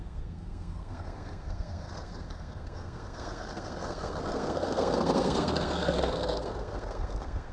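Motors and propellers of a twin-propeller RC scale model of the N250 airliner at takeoff power. The sound swells loud as the plane passes close, about halfway through, then fades. Wind rumbles on the microphone throughout.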